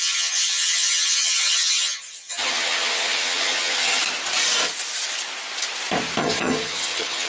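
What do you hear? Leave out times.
A drill spins a rotary chimney cleaning head's nylon line whips inside a soot-coated section of stove pipe, scouring off the soot and creosote buildup. It gives a steady whine over a loud hissing scrape.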